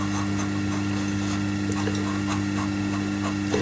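Pastel pencil drawing on paper: faint, soft scratching in many short strokes.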